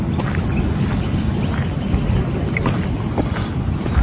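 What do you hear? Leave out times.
Wind on the microphone outdoors: a steady, low rushing noise, with a few light clicks.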